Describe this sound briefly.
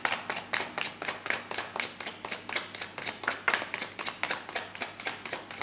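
Tarot deck being shuffled by hand.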